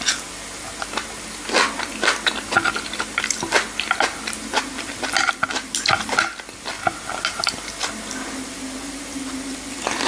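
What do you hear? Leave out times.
Close-miked eating sounds: wet chewing, lip smacks and sharp mouth clicks as a person chews soy-marinated raw salmon and noodles. A faint steady hum sits underneath.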